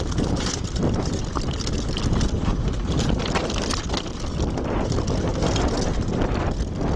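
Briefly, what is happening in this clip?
Downhill mountain bike clattering over a loose rocky trail: a constant rattle of knocks as the tyres, suspension and chain hit stones. Wind buffets the microphone throughout.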